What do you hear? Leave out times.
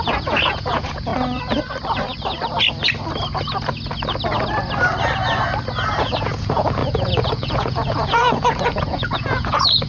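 A flock of chickens and roosters clucking steadily as they feed, over many quick clicks of beaks pecking grain from plastic plates, with a few short, louder calls standing out.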